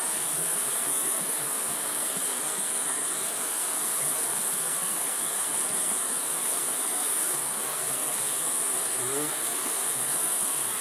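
Rainforest insect chorus: a high-pitched, continuous buzzing drone that swells and fades every couple of seconds, over a steady wash of flowing river water.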